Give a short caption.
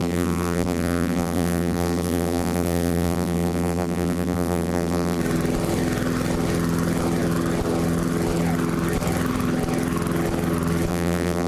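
Lawn mower's small petrol engine running loud and steady at constant speed, close to the microphone.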